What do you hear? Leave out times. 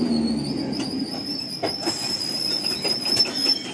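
London Underground 1972 Stock Bakerloo line train moving along the platform: a steady high-pitched wheel squeal, rising slightly in pitch, over low rumble and repeated clicks of wheels over rail joints.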